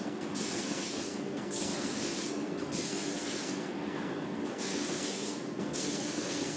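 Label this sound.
spray gun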